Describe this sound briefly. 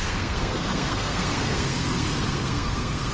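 Steady motorcycle riding noise in traffic: engine, road and wind noise, with other vehicles passing around.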